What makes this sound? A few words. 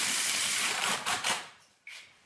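cordless drill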